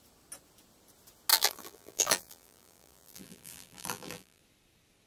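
A metal spoon clinking against a glass bowl: two sharp clinks in the first half, then a run of lighter ticks and scrapes.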